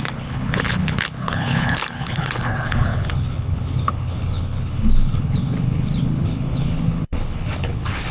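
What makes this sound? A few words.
knocks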